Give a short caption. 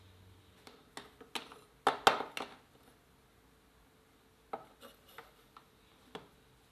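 Tools and small metal parts being handled on a workbench: an irregular series of sharp clinks and knocks, with a few short scraping strokes in between.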